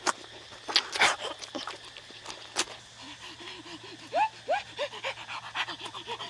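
Wet chewing and lip-smacking clicks from a man eating egg with his fingers, mixed with short hummed, whine-like vocal sounds and a longer drawn-out "mmm" near the end.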